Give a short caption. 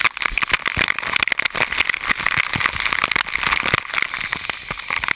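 Waterfall water pouring straight onto a waterproof camera: a dense, steady patter and crackle of water drumming on the housing, over the rush of the falls.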